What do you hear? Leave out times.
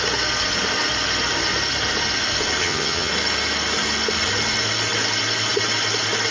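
Electric stand mixer running steadily at a raised speed, beating creamed butter, sugar and eggs for a cake batter, with a few faint clicks.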